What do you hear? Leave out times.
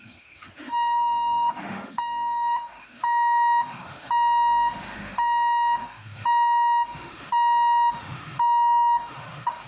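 Level-crossing gate warning buzzer beeping.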